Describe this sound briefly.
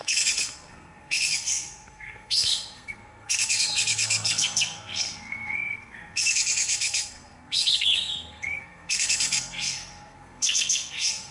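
Kapas tembak bulbul calling hard.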